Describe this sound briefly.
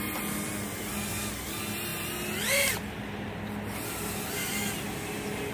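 Small FPV quadcopter's brushless motors running with a steady low hum.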